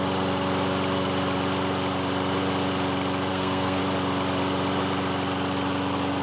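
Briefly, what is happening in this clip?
Kohler engine of a Toro Recycler walk-behind lawn mower running at a steady speed with no surging or hunting, now that a replacement main jet is in its carburetor.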